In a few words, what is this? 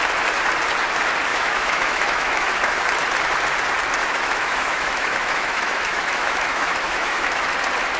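applause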